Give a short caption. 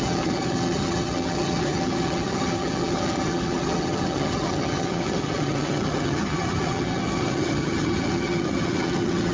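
Boeing 757-200's turbofan engines at takeoff thrust, heard from inside the cabin: a loud, steady engine drone with several held tones through the takeoff roll, lift-off and initial climb.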